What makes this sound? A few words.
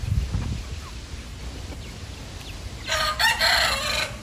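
rooster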